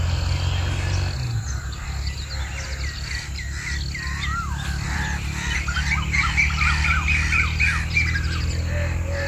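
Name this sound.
bird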